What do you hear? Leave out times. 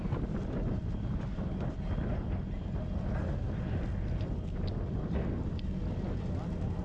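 Steady low rumble of a fishing boat's engine running.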